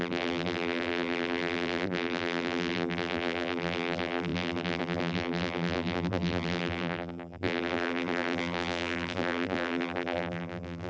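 Film soundtrack of a shootout: a dense, continuous din of gunfire and blasts. It drops out briefly about seven and a half seconds in, then starts again.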